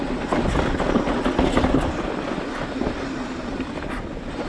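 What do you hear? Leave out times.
A vehicle running steadily, its engine hum holding one pitch throughout, with rough rumbling noise that swells and fades several times.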